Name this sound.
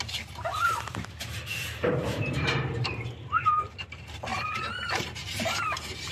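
raccoon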